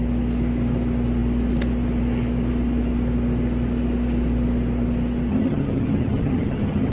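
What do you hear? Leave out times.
Steady mechanical hum with one constant low tone, running evenly throughout.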